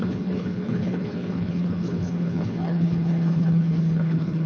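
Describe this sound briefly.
Boeing 737's jet engines heard from inside the passenger cabin as the airliner taxis.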